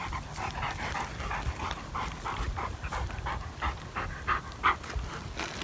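A dog panting quickly and faintly, about three short breaths a second.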